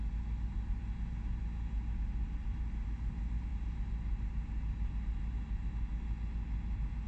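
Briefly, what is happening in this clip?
Steady drone of a Great Western Railway Intercity Express Train (Class 800/802) standing at the platform with its underfloor diesel engines running.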